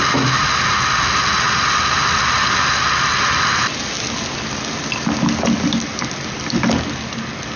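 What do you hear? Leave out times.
Kitchen cooking sounds.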